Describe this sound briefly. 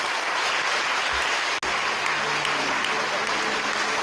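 Congregation and choir applauding, a dense, steady clapping from many hands.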